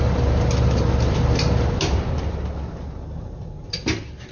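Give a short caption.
Whole-house fan switched on at the wall: it starts suddenly, with the ceiling shutter louvers pushed open, and runs with a steady low rumble of moving air and a faint hum.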